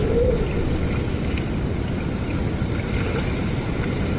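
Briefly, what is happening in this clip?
Small waves breaking and washing in over a rocky shoreline.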